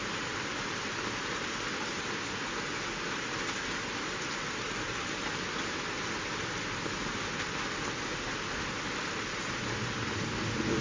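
Steady rain falling on leafy trees, with a low rumble of thunder starting to build about a second before the end.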